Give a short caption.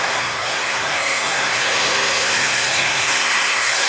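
Cessna Citation X's twin turbofan engines running steadily at taxi power, an even high-pitched hiss.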